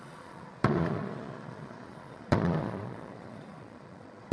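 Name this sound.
fireworks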